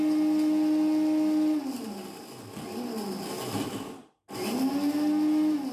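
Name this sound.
blender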